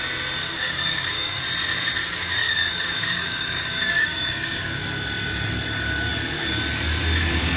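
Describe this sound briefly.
WLtoys V911 micro RC helicopter in flight, its small electric motors and spinning rotor giving a steady high whine over a low rotor hum.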